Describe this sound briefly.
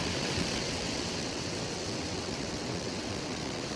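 Ocean surf breaking and washing up a sandy beach: a steady rushing noise that swells and eases with the waves.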